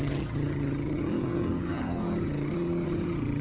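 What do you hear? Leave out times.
Off-road dirt bike engine close up, revving up and down a few times at low speed over rough ground.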